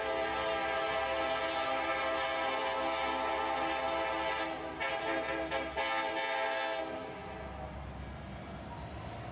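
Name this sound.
train horn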